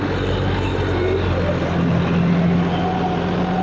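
Diesel tractor engine running steadily under load while pulling a disc harrow, its note rising slightly partway through.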